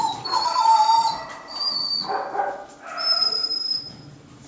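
Dog whining: a string of high-pitched, drawn-out whines over the first four seconds, fading near the end.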